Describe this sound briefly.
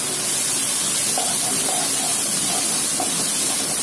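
Chopped onions frying in hot oil in a nonstick kadai.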